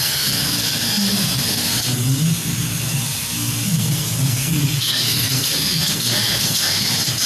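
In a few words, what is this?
spray foam gun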